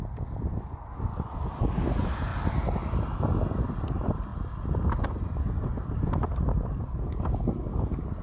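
Wind buffeting the microphone of a camera carried on a moving bicycle, with irregular rattles and knocks from the bike as it rolls over the road. A brief rushing hiss rises and fades about one and a half to three seconds in.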